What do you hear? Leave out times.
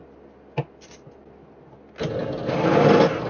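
Belt sander running with a wooden rocker pressed against it.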